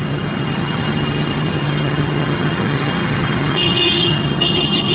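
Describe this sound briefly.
Steady road traffic passing.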